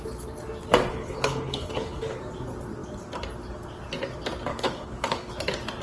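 Small plastic LEGO pieces being handled and pressed together: faint, scattered light clicks and taps, the loudest about half a second in and a quick run of them near the end.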